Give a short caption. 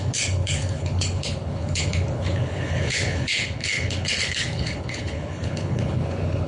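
Springfield 10mm pistol magazine being handled while its extension base plate and spring are fitted: irregular small clicks, clinks and scrapes of the parts, over a low steady hum.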